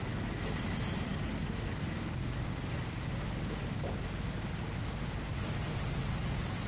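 Steady outdoor background noise with a low rumble and a few faint, short high chirps scattered through it.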